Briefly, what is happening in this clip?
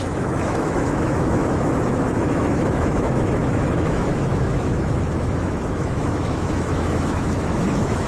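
Ocean surf on a beach.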